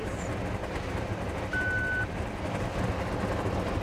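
Steady rumble of a night-train passenger coach running, heard inside the compartment. About two seconds in, a handheld card terminal gives a single short beep as a contactless phone payment is made.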